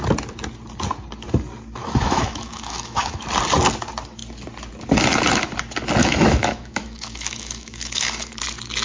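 Crinkling and rustling of snack packaging, with some tearing, as a Gansito snack cake is taken from its box and its plastic wrapper handled; the packaging noise is loudest a little past halfway.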